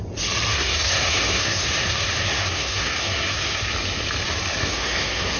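Hot oil sizzling in a clay pot as bay leaves, whole spices and chopped tomato fry in it. The sizzle starts suddenly just after the start and then holds steady.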